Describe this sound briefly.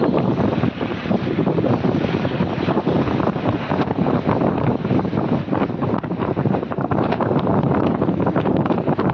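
Engine and road noise inside a moving passenger vehicle.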